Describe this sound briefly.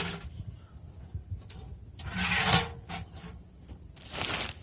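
A small sheet-metal tent wood stove being handled and set up on dry-leaf ground.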